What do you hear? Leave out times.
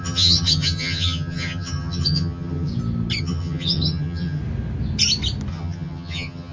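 Lovebirds chirping.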